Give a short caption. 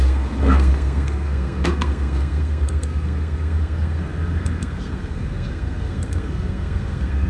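Low rumbling handling noise from a handheld phone's microphone being moved around, with a few soft clicks.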